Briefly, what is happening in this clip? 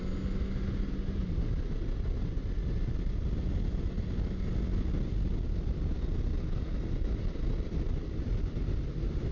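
A 1980 Honda CB900 Custom's inline-four engine accelerating hard from low speed.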